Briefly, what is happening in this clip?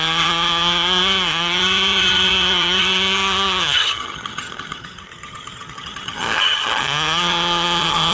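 Stihl two-stroke chainsaw cutting into a eucalyptus trunk at full throttle, cutting the wedge-shaped notch for the next piece.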